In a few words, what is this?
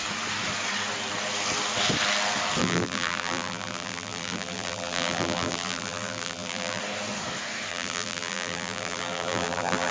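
turboprop engine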